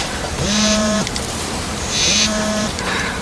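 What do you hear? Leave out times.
Mobile phone vibrating in the hand.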